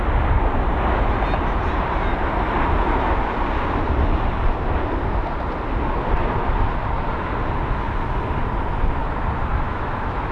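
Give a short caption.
Boeing 787-9 airliner's jet engines on final approach and landing: steady, continuous jet noise with a held mid-pitched tone over a heavy low rumble.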